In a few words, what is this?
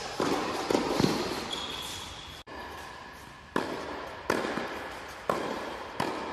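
tennis ball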